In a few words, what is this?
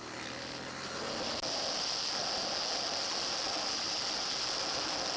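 motorcycle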